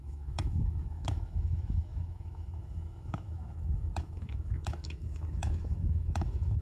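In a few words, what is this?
tool strikes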